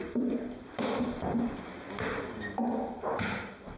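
Three long wooden pestles (kine) pounding steamed rice into mochi in a wooden mortar (usu), striking in turn. Dull, sticky thuds fall in a steady rhythm of about one and a half strokes a second.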